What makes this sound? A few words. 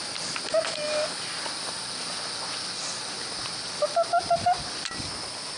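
animal call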